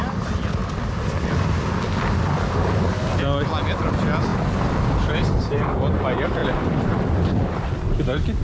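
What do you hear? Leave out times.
Jeep Grand Cherokee WK2 engine running low and steady as the SUV drives slowly through snow, with wind buffeting the microphone.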